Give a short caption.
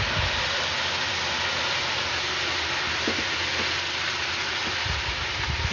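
Food frying in pans on a wood-fired stove.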